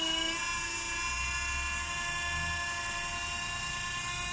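Electric motor and hydraulic pump of a jacking power unit running steadily under pressure, a whine of several steady tones; a few of the tones shift about half a second in, and a low rumble swells for a second or two.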